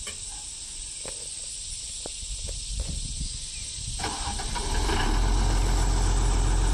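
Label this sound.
excavator engine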